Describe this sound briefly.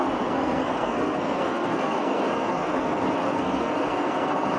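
Loud, steady machinery noise in a frigate's engine room, a constant heavy drone with no change in pitch.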